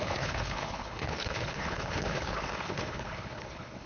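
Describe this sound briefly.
Chukar partridges flushing out of a plastic crate: a sudden loud whirr of many wings flapping.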